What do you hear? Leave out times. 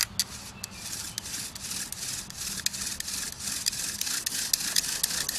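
Pine spindle spun back and forth by a fire bow against a pine baseboard: a dry wooden rubbing and rasping with clicks, seating the spindle and burning in the spot where it will drill.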